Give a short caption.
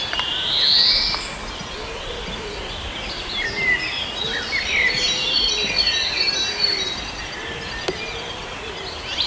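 Wild birds singing.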